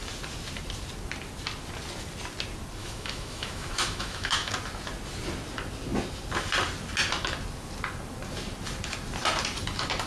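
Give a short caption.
A sheet of origami paper being folded and creased by hand, with irregular sharp crackles and rustling as the paper is bent and the folds are pressed flat.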